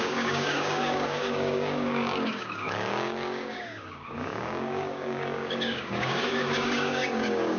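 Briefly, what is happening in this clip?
Cars doing donuts: engines revving up and falling back over and over, with tyres squealing and skidding on the asphalt.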